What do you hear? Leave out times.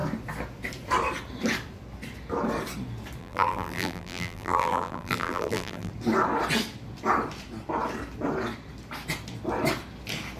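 Small dogs growling and giving short barks in quick, irregular bursts throughout, the rough noises of play-wrestling with a cat.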